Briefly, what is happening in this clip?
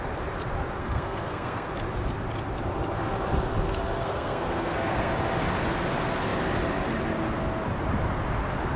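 Steady road-traffic noise from cars on the freeway below the overpass.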